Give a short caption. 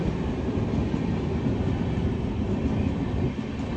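LHB coaches of the Tejas Rajdhani Express rolling past on the adjacent track at close range. It is a continuous rumble of steel wheels on rail with clickety-clack over the rail joints.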